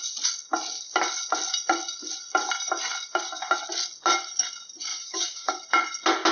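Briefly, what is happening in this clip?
Wooden spatula stirring whole spices as they dry-roast in a nonstick pan.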